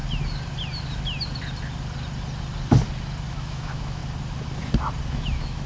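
A vehicle engine idling with a steady low hum, while a bird calls in short falling whistles near the start and again near the end. Two sharp knocks, about three and five seconds in, the first the loudest.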